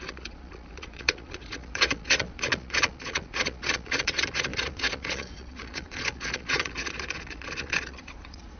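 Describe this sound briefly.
Hand socket ratchet clicking in quick runs as it is worked back and forth to loosen a seatbelt retractor mounting bolt.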